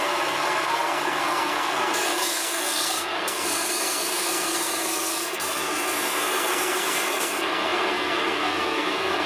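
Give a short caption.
Turning tool cutting a maple handle spinning on a small lathe: a continuous rasping of shavings coming off the wood, the high hiss switching on and off as the tool is pressed in and eased off.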